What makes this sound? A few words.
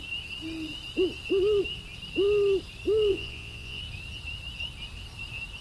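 owl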